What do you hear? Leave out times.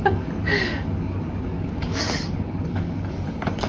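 A few faint, scattered knocks and two short rustles over a low steady hum: a small kitten jumping down from a windowsill and scrambling about on the floor and furniture.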